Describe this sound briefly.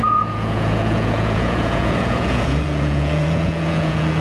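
Doosan DL200 wheel loader's diesel engine running under work, its pitch rising and falling as it drives and loads.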